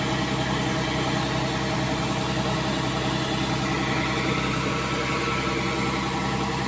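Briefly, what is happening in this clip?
Kubota DC-70 combine harvester running steadily while its unloading auger discharges rice grain into a truck bed: a constant engine drone with the whir of the auger over it.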